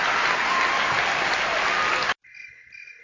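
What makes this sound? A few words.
cricket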